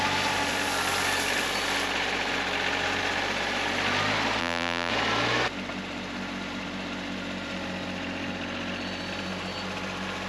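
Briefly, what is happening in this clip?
TYM T25 compact tractor's engine running steadily while it works its front-end loader, its note shifting abruptly a few times.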